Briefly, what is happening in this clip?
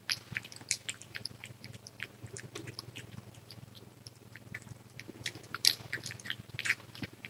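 Tiny kitten suckling from a feeding bottle.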